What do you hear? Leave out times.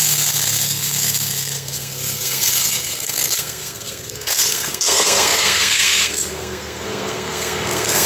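Small pellets being poured onto potting soil and worked around by a hand in a thin plastic glove: rustling and crunching of pellets mixed with crinkling plastic, coming in uneven bursts.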